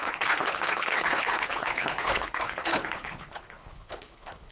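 A small group of people clapping. The applause thins out and dies away after about three seconds, leaving a few scattered claps.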